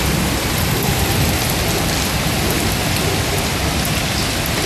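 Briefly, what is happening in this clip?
Steady rain falling on a paved street and gates, a downpour that is just beginning to ease.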